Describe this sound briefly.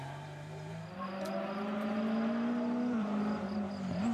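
Rally cars driven hard through corners, one after another, starting with a classic Porsche 911: engines held on the throttle.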